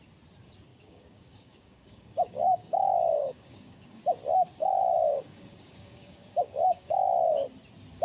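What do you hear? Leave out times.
Spotted dove cooing.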